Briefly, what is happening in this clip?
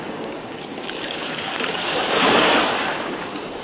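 Small waves washing in over a sandy beach at the water's edge.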